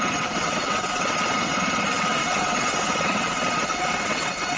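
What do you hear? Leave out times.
Aérospatiale Gazelle SA341F2 helicopter's Turbomeca Astazou IIIC2 turbine running steadily on the ground with its rotor turning: a constant high-pitched turbine whine over the rotor noise.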